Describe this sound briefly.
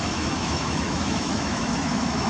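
Steady outdoor background noise.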